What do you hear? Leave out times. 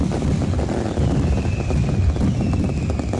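A nighttime mascletà firework barrage: a dense, unbroken rattle of firecracker bangs and crackling.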